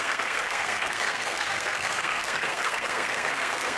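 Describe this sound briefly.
Audience applauding, a steady, even clapping that holds at the same level throughout.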